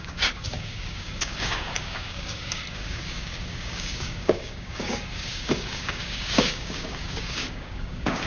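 Scattered footsteps and small knocks and clicks in a quiet room, over a low steady hum; the strongest knocks come about halfway through and again a second or two later.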